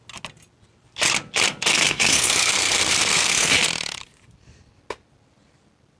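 Cordless impact wrench driving a chain roll plate bolt into a corn head's stalk roll shaft: a few light clicks, two short bursts, then a steady hammering run of about two seconds that stops sharply.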